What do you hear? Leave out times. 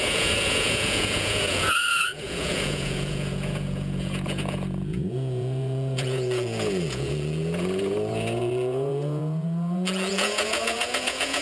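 Mazda Miata's four-cylinder engine pulling at a steady cruise, heavy with tyre and wind noise at a low bumper-mounted camera.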